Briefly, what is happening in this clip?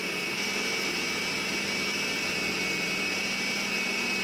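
Small electric food processor running steadily, its motor whining high as it chops kale pushed down the feed chute.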